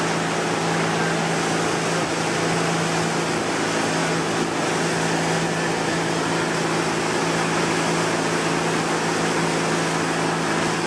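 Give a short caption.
Towboat engine running steadily under way, over the rush of churning wake water and wind.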